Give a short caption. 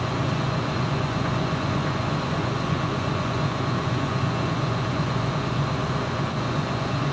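An engine running steadily aboard a boat, a constant low drone with a few faint steady tones above it.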